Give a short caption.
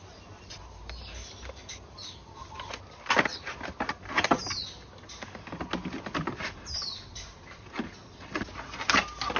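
Hard plastic body covers of a Genuine Hooligan 170cc scooter knocking and clicking as they are handled and seated into place, in irregular knocks. A bird chirps faintly a couple of times.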